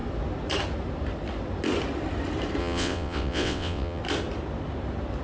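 A handful of sharp clicks and knocks, the loudest about one and a half seconds in: a replacement suitcase wheel assembly and screwdriver being handled while the wheel is fitted to the case.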